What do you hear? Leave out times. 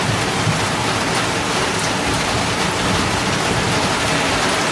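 Steady heavy rain falling, with many small drop ticks close by from water dripping off the roof eave.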